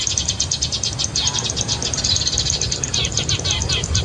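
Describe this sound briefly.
Sparrows chirping fast and without a break, the rapid chattering chirps of burung gereja (Eurasian tree sparrows).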